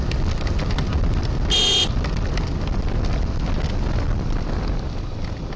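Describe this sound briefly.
Motorcycle ride at speed on a wet road.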